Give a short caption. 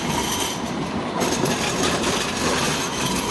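Light rail tram wheels squealing on the curved track through a street junction.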